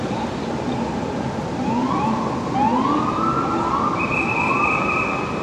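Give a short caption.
Police car sirens giving a series of short rising whoops, several overlapping.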